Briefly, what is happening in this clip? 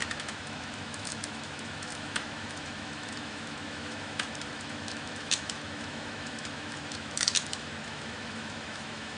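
Crinkling and crackling of paper cutouts covered in clear tape as they are handled and pressed onto a spiral notebook page.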